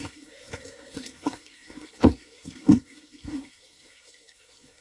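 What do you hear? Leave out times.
Scattered sharp knocks of wood.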